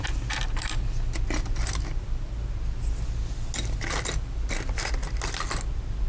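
Light metallic clicks and scrapes in short clusters, from a precision screwdriver working the tiny screws of the iPhone 8's top bracket, over a steady low hum.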